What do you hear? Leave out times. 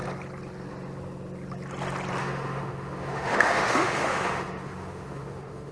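Steady low drone of a boat motor out on the lake.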